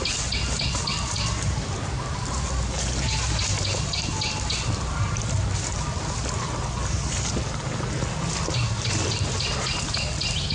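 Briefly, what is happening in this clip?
A bird calling in quick runs of about seven high, evenly spaced notes, three runs in all, over a steady low outdoor rumble.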